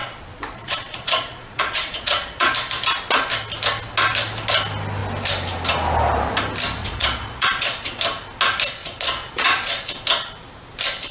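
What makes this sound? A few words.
hydraulic press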